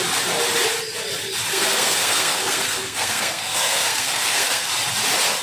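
Plastic bags crinkling and rustling as they are handled, an irregular crackly hiss.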